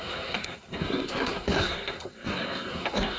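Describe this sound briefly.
Irregular crunching footsteps and scuffs on loose rock in a mine tunnel, with clicks and rustling from the camera being handled.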